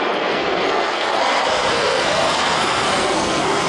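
Fighter jet engine noise, a loud, steady rushing as the jet pulls up into a steep climb after a low pass.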